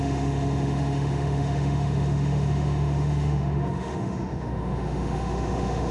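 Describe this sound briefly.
Truck engine running steadily under way, its exhaust loud because the exhaust flex pipe has burst and it now runs like a straight pipe.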